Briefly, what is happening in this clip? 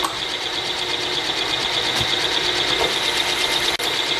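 Machine spindle running with a twist drill cutting into an aluminum part, a steady whirring grind fed down to a depth set off the quill dial.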